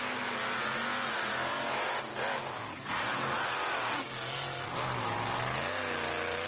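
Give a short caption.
Mega truck engines revving hard as the trucks race over a dirt course, the pitch surging up and down again and again with the throttle.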